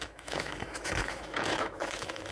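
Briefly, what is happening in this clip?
Glossy magazine pages being turned by hand, each turn a rustling, crinkling swish of paper.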